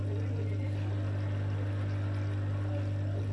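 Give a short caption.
Aquarium filter running: a steady low hum with water trickling and bubbling.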